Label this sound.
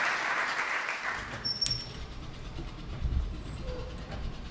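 audience applause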